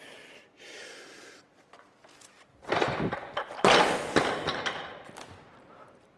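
Breaths, then a 111 kg barbell loaded with Eleiko rubber bumper plates dropped onto the lifting platform from a missed snatch. There is a crash about two and a half seconds in and a louder one a second later, then clattering bounces that die away.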